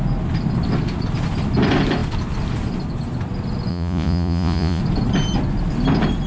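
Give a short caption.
City route bus driving along, heard from inside the cabin: a steady low engine drone and road noise, with a couple of short knocks or rattles.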